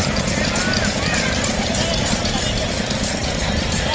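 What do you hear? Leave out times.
Beach crowd ambience: many distant voices talking and calling out over a steady low rumble of wind and surf.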